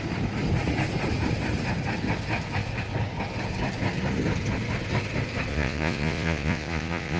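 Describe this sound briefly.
Heavy machinery at a stone-crushing yard running with a steady low rumble and a rhythmic clatter.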